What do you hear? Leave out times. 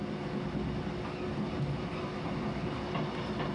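Mugunghwa-ho passenger train heard from inside the coach while running: a steady rumble of wheels on the rails with a constant hum, and a few scattered clacks over rail joints.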